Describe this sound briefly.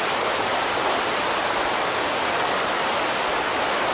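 Steady, even rushing noise with no distinct events: an unbroken outdoor hiss that neither rises nor falls.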